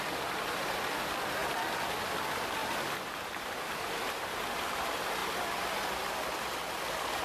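Water jets of the Fontaine Saint-Michel falling and splashing steadily into the stone basin below.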